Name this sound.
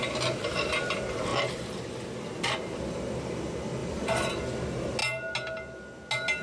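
cooking pot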